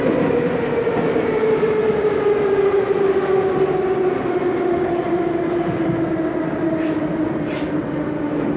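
An 81-717 metro car heard from inside as it runs: the traction-motor whine falls steadily in pitch as the train slows, over the rumble of the wheels on the rails. A couple of sharp clicks come about three-quarters of the way through.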